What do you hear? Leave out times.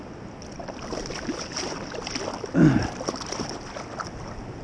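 Water splashing and sloshing as a rainbow trout is let go by hand at the surface.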